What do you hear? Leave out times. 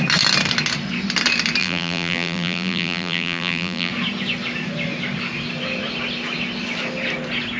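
Aerosol spray can of rubberized undercoating being shaken and sprayed onto a wire cage floor: the mixing ball rattles in quick clusters of clicks, over a steady hiss.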